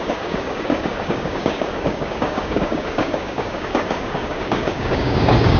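Passenger train carriage running, heard from inside the compartment: a steady rumble with irregular clatter and knocks. Voices start up near the end.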